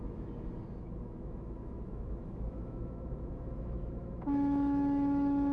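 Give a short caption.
Semi truck's engine and road noise heard in the cab at about 40 mph.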